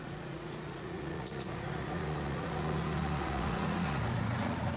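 A motor vehicle's engine hums steadily, growing louder toward the end as if passing by. Two sharp high bird chirps come about one and a half seconds in.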